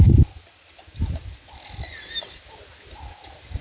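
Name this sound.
bird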